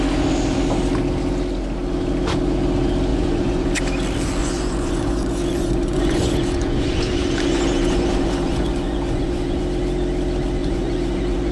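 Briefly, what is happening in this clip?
Fishing boat's engine running with a steady hum throughout.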